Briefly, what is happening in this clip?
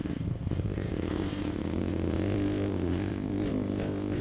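Dirt bike engine revving up and down without a break as it is ridden hard along a rough trail.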